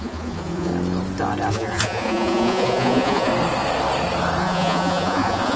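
A distant motor drone whose pitch slowly shifts, as of something passing. A sharp click about one and a half seconds in, and a hiss joins from about halfway.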